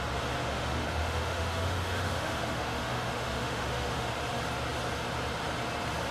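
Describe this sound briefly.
Fire trucks' diesel engines running steadily at the fire ground, a constant mechanical drone.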